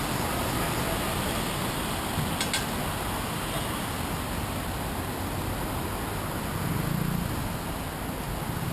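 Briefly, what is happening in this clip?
Busy city street traffic: cars and motorbikes passing in slow waves. Late on, one vehicle engine accelerates.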